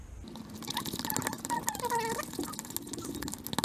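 Glue-and-borax slime being stirred in ceramic bowls with a plastic spatula and a wooden stick: wet, sticky clicking and crackling that starts about half a second in, with a few short squeaks in the middle.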